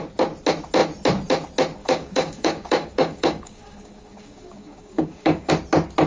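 A hand hammer tapping in quick, even strokes, about three or four a second, then a pause of about a second and a half and another short run of taps near the end.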